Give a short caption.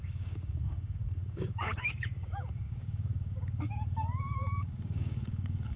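Macaques calling.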